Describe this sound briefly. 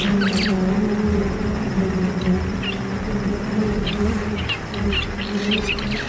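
A mass of honeybees buzzing, a steady drone that wavers in strength.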